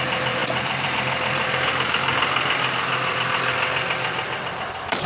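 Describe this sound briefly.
Vehicle engine idling steadily close by, a constant pulsing hum.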